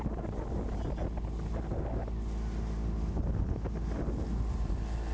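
Speedboat engine running steadily under way, its hum heard through strong wind buffeting on the microphone.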